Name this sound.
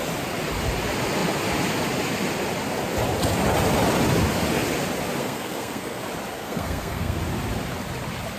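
ocean waves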